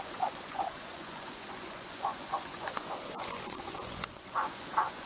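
Tago's brown frogs calling: short croaks, about three a second, in bouts near the start, around the middle and near the end, over the steady rush of a small stream. A few sharp clicks sound in the middle.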